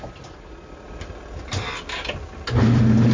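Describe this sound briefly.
Costway twin-tub portable washing machine agitating a load of towels.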